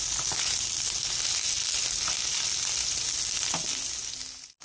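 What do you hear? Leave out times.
Dried Bombay duck (loitta shutki) pieces sizzling as they fry in mustard oil, with small clicks and scrapes of a wooden spatula stirring them.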